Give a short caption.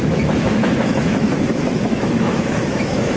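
Conrail intermodal train of highway trailers on flatcars rolling past at close range: a steady rumble of steel wheels on the rails as car after car goes by.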